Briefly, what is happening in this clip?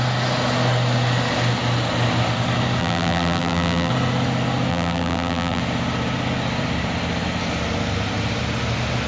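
Diesel engine of a heavy tractor-trailer hauling a loaded double-container trailer, labouring steadily at low speed up a steep hill.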